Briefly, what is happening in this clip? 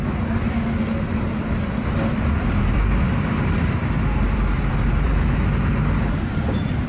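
Volvo B9SALF articulated bus heard from inside the cabin while driving: its Volvo D9B six-cylinder diesel engine, coupled to a Voith automatic gearbox, runs with a steady drone and a deep rumble that shifts with the load.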